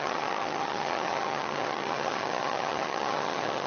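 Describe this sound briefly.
Cabin noise of a light single-engine propeller airplane in flight: the piston engine and propeller drone steadily.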